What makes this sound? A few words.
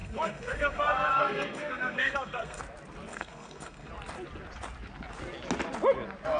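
baseball bat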